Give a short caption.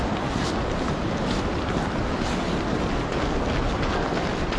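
Steady wind noise on the microphone of a runner's camera, with the runner's footfalls on tarmac and breathing, and scattered sharp clicks.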